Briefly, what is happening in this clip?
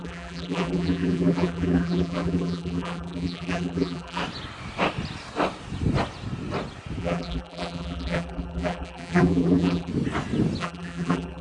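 Steam locomotive working a train.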